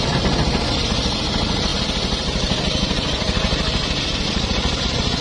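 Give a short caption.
Large engine-driven circular saw ripping lengthwise through a teak log, a steady motor hum under the hiss of the blade in the wood.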